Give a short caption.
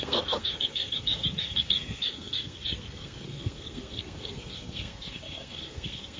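An animal calling outdoors.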